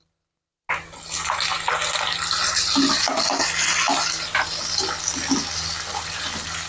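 Chopped tomatoes sizzling hard in hot oil in a wok, starting abruptly about a second in, with the spatula scraping and knocking as they are stirred.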